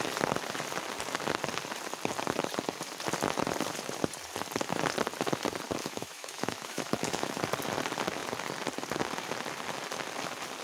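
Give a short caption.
Steady rain falling, a dense patter of drops on wet paving and foliage.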